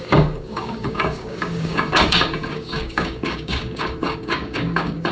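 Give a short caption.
Light clicks and taps of bolts being threaded by hand into metal threaded inserts in the edge of a crib panel.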